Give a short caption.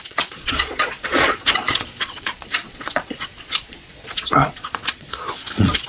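Close, wet eating sounds of two people biting and chewing grilled meat and shrimp: many irregular mouth clicks and smacks, with a few short murmurs.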